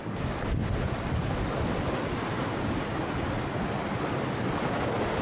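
Steady rush of wind and breaking waves around a sailboat under sail in rough seas. There is a brief knock about half a second in, and it grows louder near the end.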